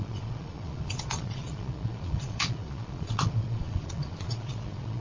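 Computer keyboard typing: scattered single keystrokes, a few at a time with pauses between, faint, over a low steady hum.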